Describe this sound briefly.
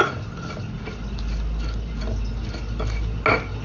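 Stone pestle stirring and grinding a wet rujak paste of palm sugar, chili and tamarind in a stone mortar (cobek): steady small scrapes and clicks of stone on stone, with a few louder knocks.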